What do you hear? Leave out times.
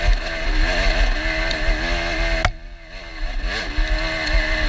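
Dirt bike engine running under load on a rough trail, its pitch rising and falling with the throttle, with clatter from the bike over the ground.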